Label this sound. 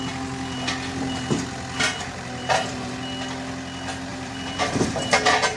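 road roller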